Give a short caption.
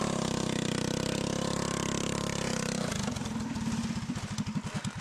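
Mini trike's small gas engine held at high revs.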